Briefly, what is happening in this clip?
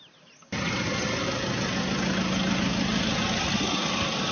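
Small birds chirping in repeated short, high, falling notes through the whole stretch.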